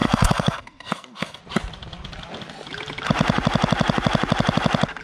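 Electric airsoft pistol in a carbine kit firing full-auto: two rapid rattling bursts of shots, a short one just after the start and a longer one of nearly two seconds later on, with a few separate clicks between them.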